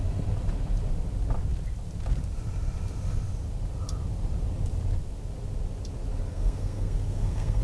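Car driving slowly on a paved road, heard from inside the cabin: a steady low rumble of engine and tyre noise.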